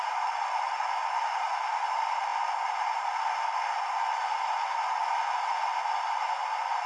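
Class 43 HST power car fan sound from a DCC sound decoder, played through the small speaker of an OO gauge model: a steady rushing hiss with no bass.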